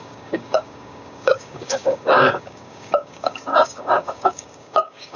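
A voice actor performing a character's ragged breathing at a studio microphone: a run of short, sharp gasps ('haa', 'ahhaa'), with one longer breathy gasp about halfway.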